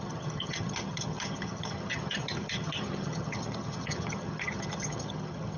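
Stirring epoxy resin with white pigment in a small plastic cup: faint, irregular little clicks and scrapes of the stir stick against the cup.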